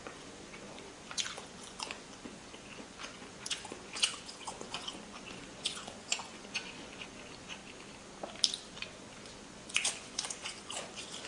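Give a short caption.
Close-miked eating sounds: a person chewing mouthfuls of rice and fish curry eaten by hand.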